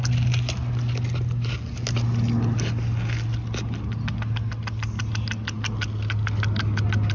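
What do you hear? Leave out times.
A tamandua licking and eating watermelon flesh with its snout buried in the fruit.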